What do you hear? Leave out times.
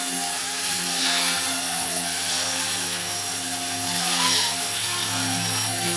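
Blade mCP X BL micro collective-pitch RC helicopter in flight: the steady whine of its brushless motor and the whir of its rotor blades, swelling and easing several times.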